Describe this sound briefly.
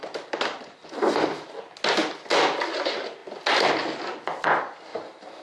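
A newly moulded RC jet wing being worked free of its mold by hand, with scraping, creaking and cracking as the part releases. It comes as a string of short, sharp bursts over low rubbing.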